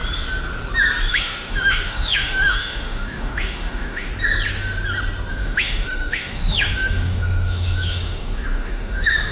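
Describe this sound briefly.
Rainforest morning chorus.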